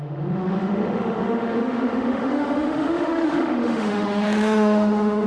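A car driving through a road tunnel, approaching and passing. Its engine note climbs, then drops about three and a half seconds in, and the car is loudest about four and a half seconds in.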